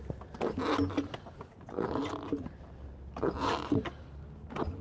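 Motorcycle tire bead being pushed off the rim by a manual tire changer's bead-breaker arm as the wheel is turned. The rubber scrapes and creaks in three short bursts, with a couple of sharp clicks near the end.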